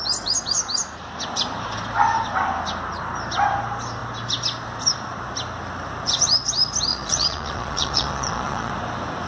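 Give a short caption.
Purple sunbird singing: three runs of high, rapid trilling notes.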